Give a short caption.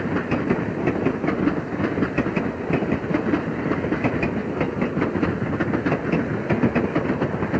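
Passenger train coaches rolling past close by, steel wheels clicking rapidly over the rail joints over a steady rumble.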